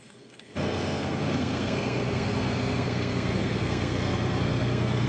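Heavy engine of a multi-axle missile-launcher truck running steadily. It starts abruptly under a second in.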